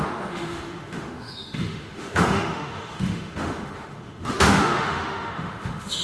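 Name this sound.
squash ball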